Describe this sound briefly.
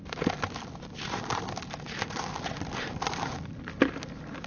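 Hands crumbling a dry, moulded block of gritty grey sand, breaking off chunks and letting the grains fall: an uneven run of crunching and crackling with a few short pauses.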